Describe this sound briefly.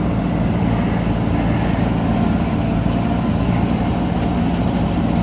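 JCB 3DX backhoe loader's diesel engine running steadily under working load while the backhoe digs, with occasional short metallic clanks from the arm and bucket.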